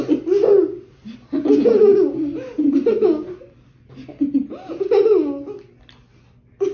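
Two young girls laughing in repeated bursts of giggles that trail off near the end.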